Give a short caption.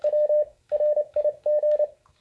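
Morse code (CW) sidetone from an Elecraft KX2 QRP transceiver transmitting into a dummy load: one steady mid-pitched beep keyed in quick dots and dashes, sent in groups with short pauses between words. It plays loudly through the retrofit's added audio amplifier.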